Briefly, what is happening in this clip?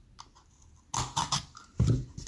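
Wrapper of a sealed trading-card pack being torn open and crinkled by hand, in short irregular rips and rustles with pauses between them.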